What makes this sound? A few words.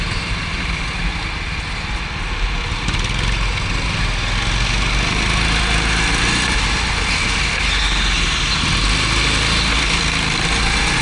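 go-kart engine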